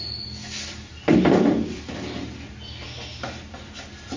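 Aluminium sheet-metal tail parts (stabilizer, rudder and piano hinge) being shifted and knocked against a wooden workbench while the hinge is lined up. There is one loud clunk with a short rattle about a second in, then a few lighter taps.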